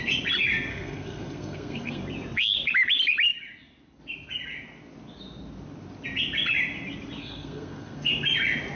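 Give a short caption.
Red-whiskered bulbul singing.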